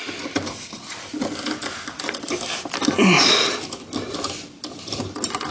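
Rustling, scraping and light clicking of electrical wires and a cable connector being handled and pulled out of a dishwasher's junction box, with one louder brief scrape about halfway through.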